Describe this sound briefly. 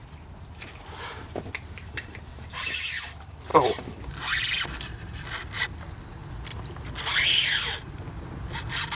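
A fishing reel's drag buzzing in several bursts as a big fish on a hard-bent rod pulls line off in repeated runs.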